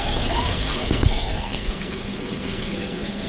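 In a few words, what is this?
rain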